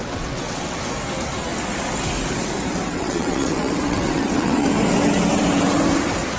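Volvo B11R coach's rear-mounted diesel engine and tyres as the bus drives close past, over surrounding road traffic. The engine note swells to its loudest about four and a half seconds in, then fades away.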